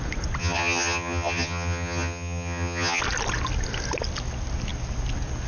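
Swamp water splashing and sloshing in a few short bouts as hands push a 330 body-grip trap down into it, with one sharp click about four seconds in.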